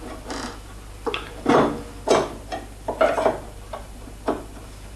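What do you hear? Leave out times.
Steel jointer blade and clamping bar being slid and seated into the cutterhead slot of an Elektra Beckum HC300 jointer/planer.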